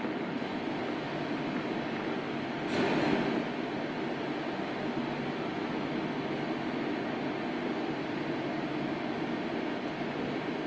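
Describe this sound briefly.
Steady rushing noise of kitchen ventilation fans running.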